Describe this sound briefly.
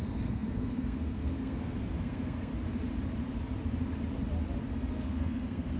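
Marine diesel engines running at idle in harbour: a steady low rumble with a constant hum in it.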